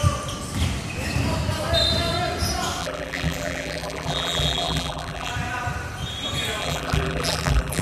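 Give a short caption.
Basketball game on a hardwood court in a large echoing hall: the ball knocking on the floor as it is dribbled, several short high sneaker squeaks, and the shouting and chatter of players and spectators.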